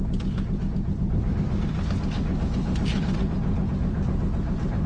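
A boat's engine running steadily with a low, even drone. A metal ladle scrapes a few times against a plastic basket as chopped chicken is pushed out into a pot.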